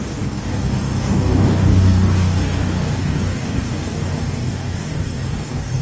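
A motor's low, steady hum in the background, swelling louder about one and a half seconds in and then easing back.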